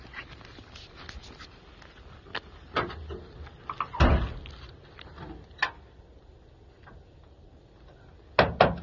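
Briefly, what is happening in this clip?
Scattered knocks, clicks and a few louder thumps from handling at a pickup truck's tailgate and dog box, with a hound moving about.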